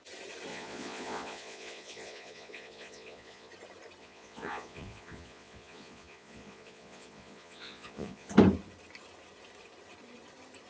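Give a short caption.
Meat in sauce sizzling and simmering in a wok on an induction hob, a steady hiss, while a spatula stirs and knocks against the pan a few times.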